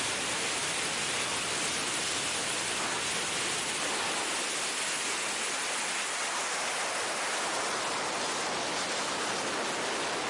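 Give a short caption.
Steady, loud rush of airflow over the camera's microphone during a wingsuit flight at full speed, an even hiss with no breaks.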